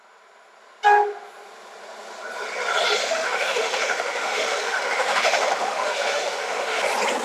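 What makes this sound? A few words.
train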